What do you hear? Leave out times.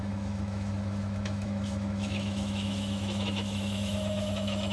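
Boxford metal lathe running steadily under power, its motor and gearing giving a strong low hum.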